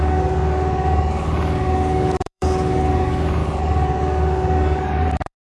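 A boat's motor running steadily: a low rumble with a steady hum. It drops out for a moment about two and a half seconds in and cuts off suddenly near the end.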